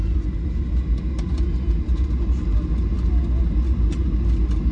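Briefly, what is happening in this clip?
Cabin noise of a Boeing 737-700 rolling on the ground just after landing: a steady low rumble of engines and airframe.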